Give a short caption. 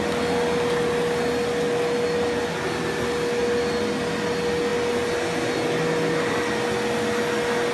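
Canister vacuum cleaner with a powered floor head running steadily over carpet: a constant whine over rushing air.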